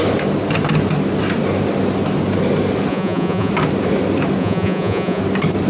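Light clicks and taps of Lego plastic pieces as the space shuttle's payload bay doors are handled and closed. There is a sharper click at the start, a few scattered ones after it, and a quick cluster of clicks near the end.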